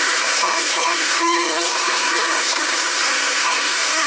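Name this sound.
belt grinder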